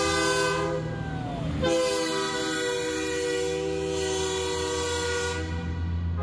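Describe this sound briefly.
Semi truck's air horn sounding a multi-note chord in three long blasts.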